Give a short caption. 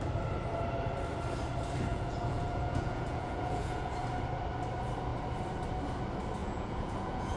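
An SMRT C751B metro train running, heard from inside the carriage: steady wheel-and-track rumble under a motor whine whose pitch slowly rises and falls with speed.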